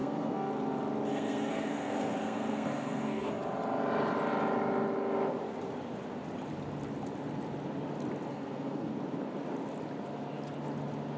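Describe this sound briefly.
Diesel engines of passing river cargo barges running with a steady drone.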